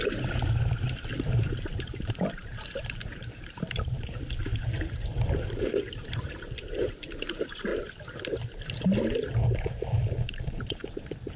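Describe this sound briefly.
Underwater sound heard through a submerged GoPro's microphone: muffled sloshing and gurgling of moving water, with low rumbling surges several times and scattered faint clicks.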